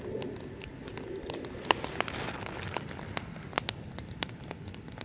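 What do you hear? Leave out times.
Wood campfire crackling faintly, with scattered sharp snaps and pops from the burning branches.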